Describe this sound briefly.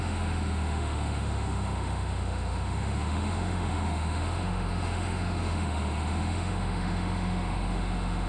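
Swaraj 744 FE tractor's three-cylinder diesel engine running steadily as the four-wheel-drive tractor works to climb out of deep paddy-field mud, its low hum swelling and easing slightly.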